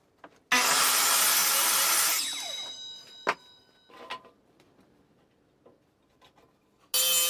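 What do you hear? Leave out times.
Power saws cutting a beech blank.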